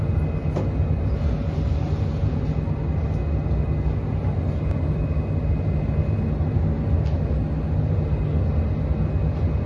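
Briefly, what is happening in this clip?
Steady hum inside an SMRT CT251 metro train car standing at a station with its doors open.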